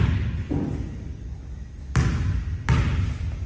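A basketball bouncing on a hardwood gym floor: four separate bounces in two pairs, one at the start and another under a second later, then two more a bit after two seconds in. Each bounce echoes briefly in the gym.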